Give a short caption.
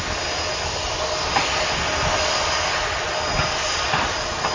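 Airbus A330-200 jet engines running at low thrust as the airliner taxis.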